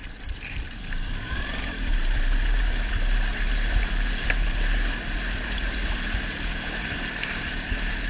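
Small Evinrude outboard motor running, pushing an inflatable boat along with water churning in its wake. The motor's pitch rises about a second in, and it runs louder from then on.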